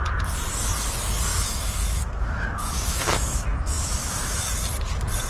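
Aerosol spray paint can spraying in long bursts with short breaks between.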